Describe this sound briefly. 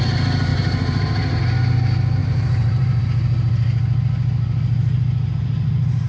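Diesel locomotive pulling a passenger train past.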